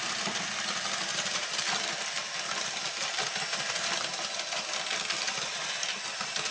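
Electric hand mixer running steadily, its twin beaters churning flour into creamed margarine and sugar in a plastic bowl, with a fine rattle.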